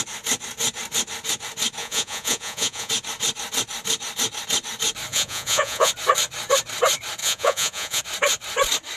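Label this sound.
hand tool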